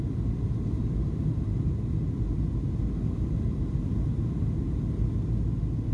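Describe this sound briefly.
Steady low rumble inside the cabin of a Boeing 737-800 on approach, heard from a window seat over the wing: its CFM56-7B engines and rushing air, with a faint steady high whine.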